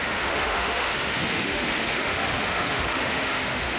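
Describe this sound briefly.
Small waves breaking and washing up over a dark pebble beach.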